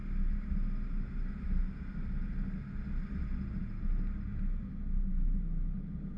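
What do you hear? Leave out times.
Ford F-550 plow truck's engine running under load while plowing snow, heard from the hood.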